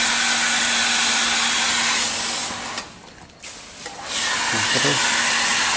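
Water jetting from a hose nozzle fed by an electric water pump: a steady hiss of spray with a faint motor hum under it. The spray stops for about a second and a half just before the middle, then starts again.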